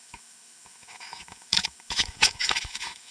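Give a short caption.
Hand handling the action camera close to the microphone.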